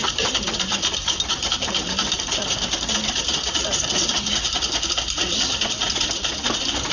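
Several felting needles stabbing repeatedly into wool roving on foam pads, many rapid overlapping ticks at once, with students' voices faint underneath.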